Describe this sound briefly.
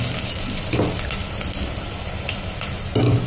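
A tempering of cumin, peanuts, cashews, green chillies and fresh curry leaves sizzling steadily in hot oil in an aluminium pressure cooker. A few short knocks sound over it.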